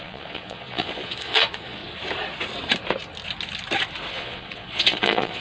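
Cardboard box and clear plastic case of an action camera being turned over and worked in the hands: scattered clicks, knocks and light rustling, the sharpest a single click about a second in, with a cluster of knocks near the end.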